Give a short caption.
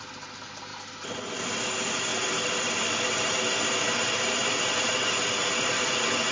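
A few clicks and metallic rattles of handling at the machine.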